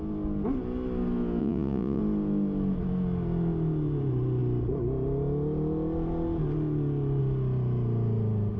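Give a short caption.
Honda CBR650R inline-four engine running through a MIVV MK3 full exhaust system while riding. The revs repeatedly climb and fall as the bike accelerates, changes gear and slows.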